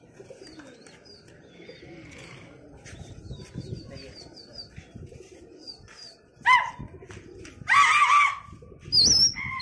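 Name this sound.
people shouting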